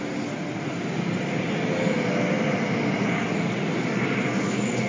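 Automatic car wash heard from inside the car: blue cloth-strip brushes spinning and swishing against the windows and body over the steady drone of the wash machinery and water spray. It grows a little louder about one and a half seconds in.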